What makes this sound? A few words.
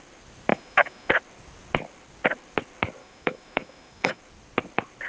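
clicks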